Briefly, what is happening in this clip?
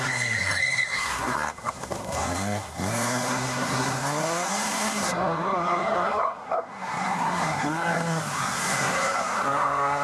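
Rally cars racing past one after another on a tarmac stage, their engines revving high and dropping again and again with gear changes and lifts off the throttle.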